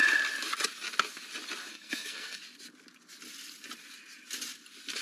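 Rustling and crinkling of a paper takeout bag and cardboard box being handled and opened, with small clicks and scrapes. It is busiest for the first two seconds and then fades to light handling.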